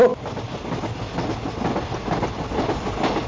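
Steady running noise of a moving train on the rails. It opens with two short vocal sounds, about half a second apart.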